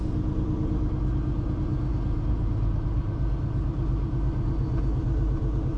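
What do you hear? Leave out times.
Semi truck's diesel engine running as the truck rolls slowly, heard from inside the cab as a steady low drone.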